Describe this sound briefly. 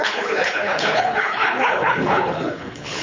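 Performers' voices talking and exclaiming on stage.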